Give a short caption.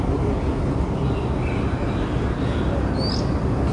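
Steady low rumble of outdoor industrial background noise, with two short high bird chirps.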